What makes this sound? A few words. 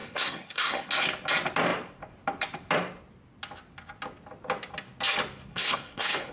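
ratchet screwdriver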